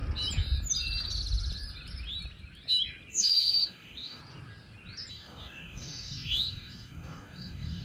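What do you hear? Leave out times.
Songbirds singing in a dawn chorus: many short chirps and whistled phrases overlapping throughout.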